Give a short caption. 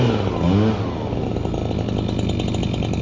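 Small gasoline engine of handheld lawn equipment revving up to full speed and dropping back to idle again and again.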